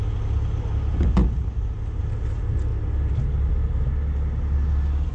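Heavy truck diesel engine running steadily at idle, with a single short clank about a second in.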